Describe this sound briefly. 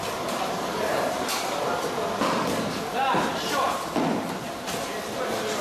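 Padded practice swords striking round shields and padded armour.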